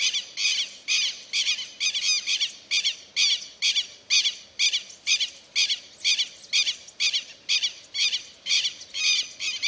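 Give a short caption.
Wild birds calling.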